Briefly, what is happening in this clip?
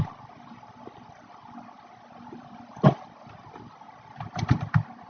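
Computer keyboard and mouse clicks over a faint steady background hiss: a few scattered clicks.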